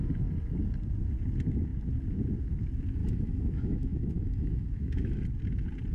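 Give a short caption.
Wind buffeting the microphone of a camera riding on a mountain bike, a steady low rumble, with scattered clicks and rattles of the bike running over a rough trail.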